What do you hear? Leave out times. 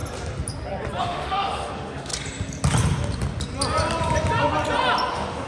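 Indoor volleyball play in a gymnasium: players shouting calls and chatter, echoing in the hall, with sharp smacks of the ball being served and passed.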